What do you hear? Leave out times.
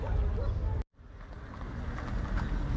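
Outdoor show-field ambience: a steady low rumble of wind on the microphone under distant, indistinct voices.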